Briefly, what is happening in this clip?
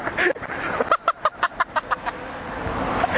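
Young men laughing in quick repeated bursts, with car traffic behind.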